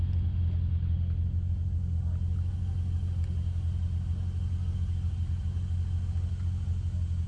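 Nissan GQ Patrol comp truck's turbocharged TB42 straight-six idling steadily, a deep, even drone.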